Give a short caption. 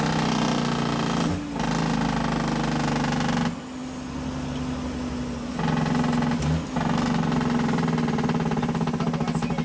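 International truck's diesel engine pulling under load, heard from inside the cab.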